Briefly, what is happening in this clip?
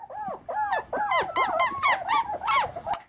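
A litter of young beagle puppies whimpering and squealing: short high squeaks that fall in pitch, coming quickly one after another.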